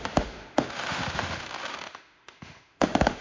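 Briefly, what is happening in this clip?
Consumer fireworks going off in repeated volleys, about five in all.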